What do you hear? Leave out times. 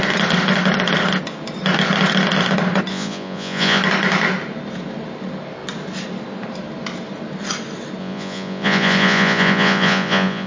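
Two metal spatulas chopping and scraping an ice cream base on a metal cold plate.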